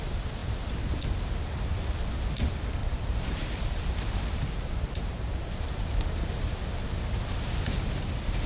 Royal National Park, NSW, Australia - coastal grasslands in the wind. near burning palms.